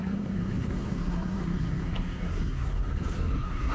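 Motor vehicle engine running with a steady low hum, and a brief sharp click about two seconds in.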